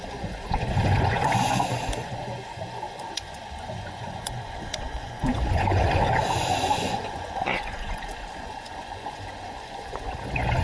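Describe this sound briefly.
Scuba diver breathing through a regulator underwater.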